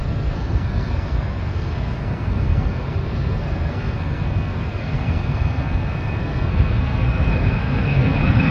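Boeing 747's four jet engines running at high power as the airliner rolls down the runway: a deep rumble with a steady high whine, growing louder toward the end.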